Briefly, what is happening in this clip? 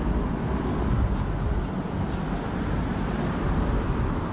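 Steady outdoor street background noise: an even low rumble with no distinct events.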